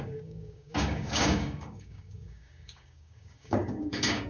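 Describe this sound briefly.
Pots and pans clattering on a gas stove: scattered knocks and clanks of metal cookware.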